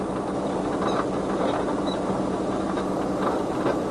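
Vehicle engine running steadily with tyre and road noise on a rutted dirt road, heard from inside the cabin, with occasional light rattles.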